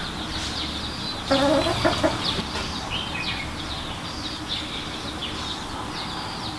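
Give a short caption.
Domestic hens clucking in short runs.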